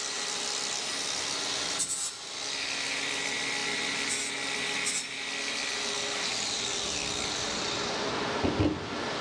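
Cordless angle grinder deburring the cut end of thin metal tubing: a steady grinding rasp with brief dips where the disc comes off the work, about 2 and 5 seconds in, and a couple of knocks near the end.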